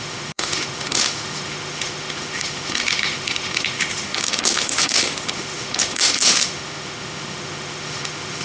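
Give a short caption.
Gift wrapping paper and ribbon crinkling and rustling in irregular bursts as a young tabby cat paws at the bow on a wrapped present.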